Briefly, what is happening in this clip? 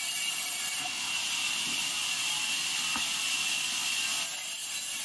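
Large vertical band sawmill running with a steady high whine.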